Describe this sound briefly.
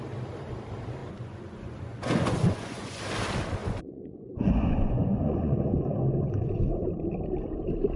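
A swimmer plunging into a mountain pool: loud rushing splashes of water, with stretches of muffled underwater gurgling and rumble heard through a submerged camera.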